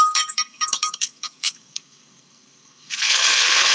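A cornstarch slurry being stirred briskly in a ceramic bowl, the stirring utensil clinking rapidly against the bowl, several clinks a second, stopping about two seconds in. About three seconds in, a steady sizzle starts as the slurry is poured into the hot frying pan.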